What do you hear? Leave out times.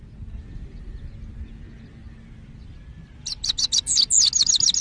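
Male European goldfinch singing.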